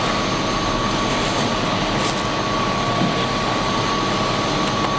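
Steady engine drone with a thin, steady high whine running through it.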